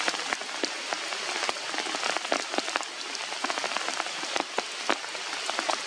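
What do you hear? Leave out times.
Steady rain falling on the leaves of the forest canopy, with many separate drop hits heard through the hiss.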